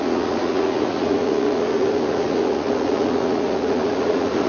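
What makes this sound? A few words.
racing car engine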